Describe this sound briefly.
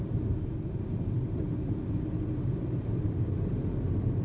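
A car moving steadily along a road, heard from inside: an even low rumble of engine and tyre noise with no sudden events.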